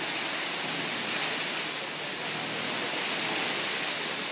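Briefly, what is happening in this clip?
Steady rushing of water and wind around a moving cruise boat, an even hiss with no distinct splashes or tones.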